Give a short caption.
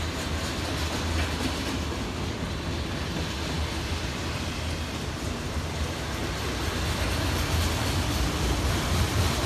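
Freight train of autorack cars rolling past.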